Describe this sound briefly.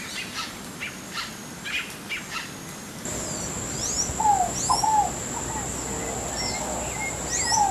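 Several songbirds chirping and calling, short whistled notes and chirps scattered throughout.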